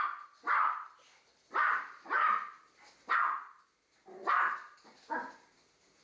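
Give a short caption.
Yorkshire terrier barking at a moving laser dot: about a dozen short, sharp yaps at uneven intervals.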